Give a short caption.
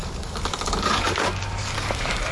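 Electric drivetrain of a scale RC rock crawler working over granite.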